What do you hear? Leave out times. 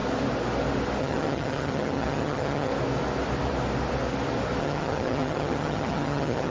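A steady hum and hiss of running machinery or electrical noise, with a constant mid-pitched tone and a low drone, unchanging throughout.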